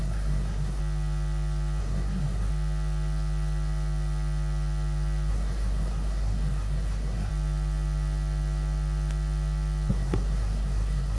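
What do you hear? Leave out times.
Steady electrical mains hum with a stack of overtones, unchanging in level, from the sound system's audio feed.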